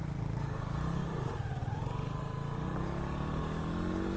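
Italika Z150's single-cylinder four-stroke engine running as the motorcycle pulls away. The pitch dips briefly, then climbs steadily as the bike accelerates over the last second or two.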